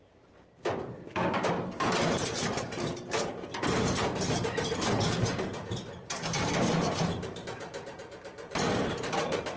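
Sheet-metal housing panels being wrenched and bent off by hand: a dense run of rattling, scraping and clanking metal that starts about half a second in, with two short breaks.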